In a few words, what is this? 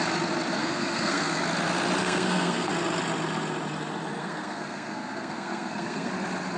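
tractor engine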